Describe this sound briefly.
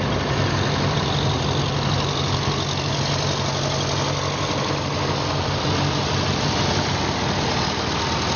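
Vintage farm tractor engines running as a procession of tractors drives past one after another. The steady low engine note changes pitch as each machine approaches and passes.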